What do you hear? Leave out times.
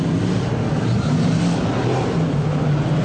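Big-block DIRTcar modified race cars running on the track, a loud steady engine din with pitch rising and falling as cars pass.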